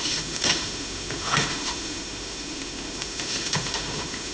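Metal tongs stirring cauliflower rice in a stainless steel skillet and lifting it out, with a handful of sharp clicks and scrapes as the tongs hit the pan.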